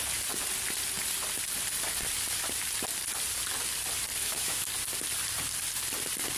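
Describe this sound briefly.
Steady rain falling, with many separate drops ticking close by over an even hiss, and a faint low rumble underneath.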